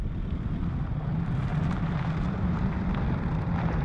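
Wind rumbling on the microphone while a van drives past on a farm road; its engine hum and tyre noise swell about halfway through.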